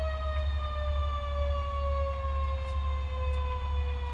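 Mechanical siren winding down, one steady tone falling slowly in pitch, over the steady low rumble of the fire engine's idling diesel.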